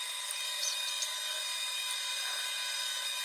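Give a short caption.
A steady, high-pitched machine hum.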